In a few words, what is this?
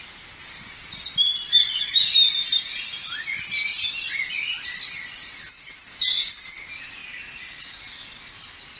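songbird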